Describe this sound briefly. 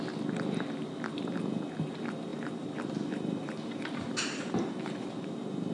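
Domestic cat purring steadily while biting and chewing a raw whole quail.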